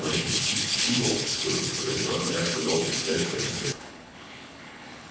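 Strip of abrasive cloth pulled rapidly back and forth around the end of a stainless steel tube held in a vise, shoeshine-style, rasping in fast, even strokes. It stops abruptly about four seconds in.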